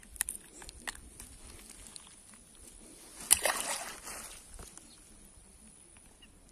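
A small fish dropped back into the reservoir water, one short splash about three seconds in, with a few faint handling clicks before it.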